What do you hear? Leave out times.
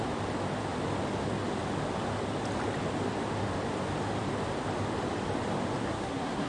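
Whitewater rapids on Silver Creek pouring over a rock ledge: a steady, full rushing roar of tumbling water with no change in level.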